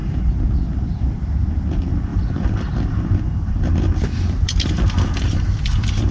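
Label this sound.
tackle handling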